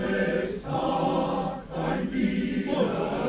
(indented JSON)
{
  "title": "Dehrn, funeral, choir rehearsal",
  "date": "2008-08-06 14:00:00",
  "description": "wed 06.08.2008, 14:00\nfuneral, choir rehearses before the ceremony.",
  "latitude": "50.42",
  "longitude": "8.10",
  "altitude": "134",
  "timezone": "Europe/Berlin"
}